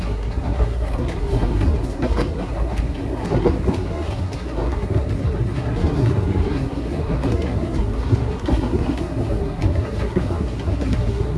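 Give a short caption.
Running sound inside a Nagano Electric Railway 3500 series (ex-Teito Rapid Transit Authority 3000 series) electric commuter car under way: a steady low rumble of wheels on rail with scattered rail-joint clicks.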